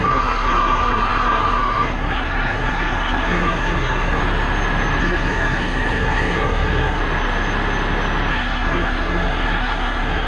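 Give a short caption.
Heavy rotator tow truck running steadily while its winch is worked.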